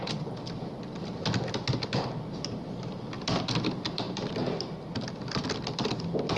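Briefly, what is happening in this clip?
Computer keyboard typing: irregular runs of keystroke clicks with short pauses between them, as a line of code is typed out.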